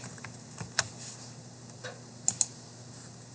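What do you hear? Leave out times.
Irregular clicks of computer keys and a mouse, some in quick pairs, over a faint steady low hum.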